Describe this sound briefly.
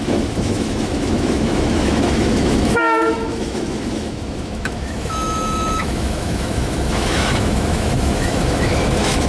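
Diesel locomotive running, heard from inside its cab: a steady low engine rumble with the wheels on the track.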